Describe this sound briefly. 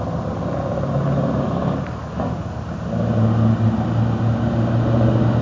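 Scania V8 diesel truck engine approaching and growing louder.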